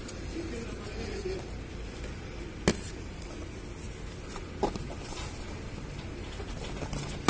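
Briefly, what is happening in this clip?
A clear plastic cover being handled on a tiled tabletop.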